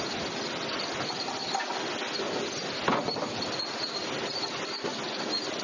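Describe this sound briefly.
Hardwood grading line's chain transfer conveyors running with a steady clattering rattle of chains and steel.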